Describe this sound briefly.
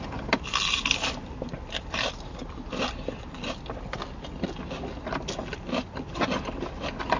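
Close-miked eating sounds: chewing and crunchy bites with crinkling of a paper burger wrapper and a cardboard food box, as many small clicks and crackles.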